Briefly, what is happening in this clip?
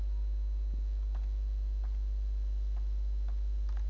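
Steady low electrical mains hum on the recording, with a few faint, irregular ticks.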